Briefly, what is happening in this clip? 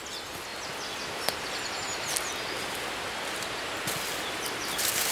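Outdoor ambience.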